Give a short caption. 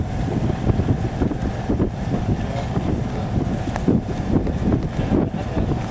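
A large boat's engine running steadily, with indistinct voices calling over it.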